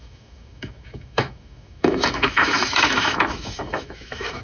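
Two light clicks, then from about two seconds in the rustling of a thin sheet of paper being lifted off a packed accessory tray and handled.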